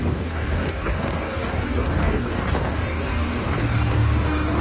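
Side-by-side UTV running steadily along a dirt trail, heard on board: a low engine and drivetrain drone with wind buffeting the microphone and a few light rattles and clicks partway through.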